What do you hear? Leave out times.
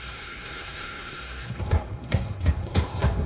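Bicycle drivetrain turned by hand: the chain runs over the 12-speed cassette and derailleur while the rear hub's freehub ratchet clicks.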